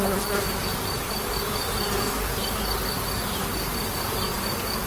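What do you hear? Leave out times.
Honeybees buzzing steadily at a hive entrance as they come and go, with individual bees flying close by now and then.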